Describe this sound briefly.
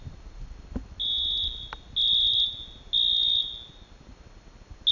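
Fire alarm horn sounding in the code-3 temporal pattern.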